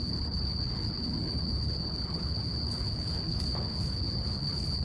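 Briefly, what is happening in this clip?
Night insects trilling as one steady, unbroken high-pitched tone, over a faint low rumble.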